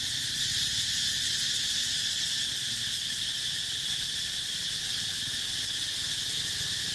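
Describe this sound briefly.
Steady, continuous high-pitched drone of an insect chorus.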